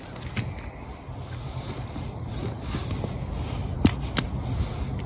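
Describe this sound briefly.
Scraping and rustling of rubber boots and waders shifting on dry leaves and muddy ground.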